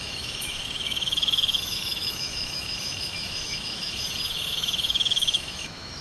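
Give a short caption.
Chorus of insects chirping and trilling.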